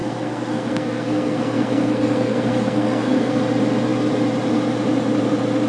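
Small ventilation fan running steadily in a grow box, a constant hum and whir that grows a little louder about half a second in.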